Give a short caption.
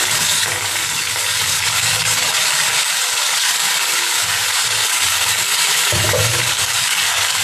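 Raw chicken pieces sizzling in hot oil in a wok with garlic, onion and lemongrass, a steady frying hiss.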